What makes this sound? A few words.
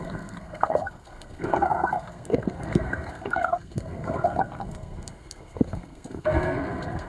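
water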